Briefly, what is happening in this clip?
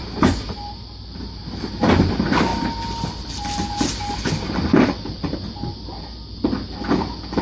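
Plastic toys clattering and knocking against each other and the sides of a plastic storage bin as a baby rummages through them.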